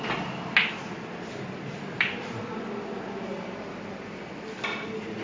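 Snooker shot: the cue tip clicks against the cue ball about half a second in, and the balls knock together sharply a second and a half later, over a steady low room hum.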